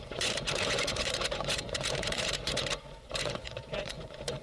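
Wheels and frame of a husky-drawn dryland rig rolling over a rough dirt trail: a loud, steady rumble with many rattles and knocks, easing slightly about three seconds in.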